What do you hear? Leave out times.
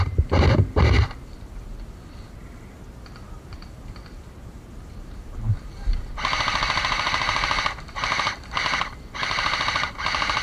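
Airsoft electric guns firing.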